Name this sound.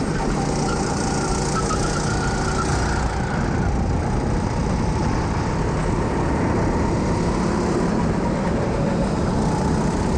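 kart engine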